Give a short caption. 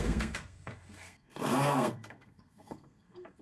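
An electric power tool run in a series of short bursts, its motor pitch rising as it spins up and falling as it winds down.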